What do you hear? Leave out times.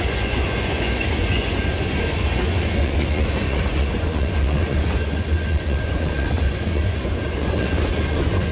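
Loaded tank cars of a CN freight train rolling through a grade crossing. Steel wheels give a steady heavy rumble and clickety-clack over the rail joints.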